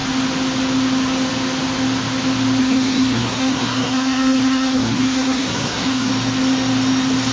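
Steady machine hum inside a standing LRT-2 train car, from its air conditioning and onboard equipment, a constant droning tone. Near the end a higher hiss and faint repeating high tones come in as the train starts to pull away.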